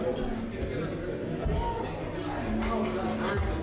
Svencele, Lithuania, inside the cafe
Svencele kite flying center. The map still show an empty place, when in reality there's a cafe with a lot of kite flying maniacs